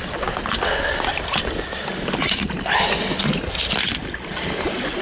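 Several sharp knocks and clicks from fishing gear being handled, a landing net and rod, over a steady background hiss.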